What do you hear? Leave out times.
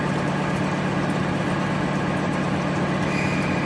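Gantry-type CNC milling machine milling a steel plate: a steady, unbroken machine hum from the spindle and cutter, with a faint thin whine above it.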